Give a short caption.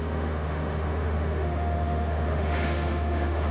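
John Deere skid-steer loader's diesel engine running steadily.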